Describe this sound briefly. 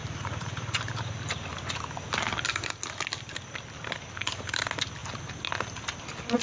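Close-up eating sounds.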